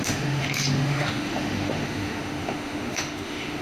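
A person drinking water straight from a plastic water bottle: mouth and swallowing sounds, with two small clicks in the first second and a sharp click about three seconds in.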